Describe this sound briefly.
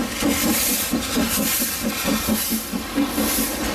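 Beyer Peacock 2-4-0 tank steam locomotive pulling away, its exhaust chuffing with a hiss of steam.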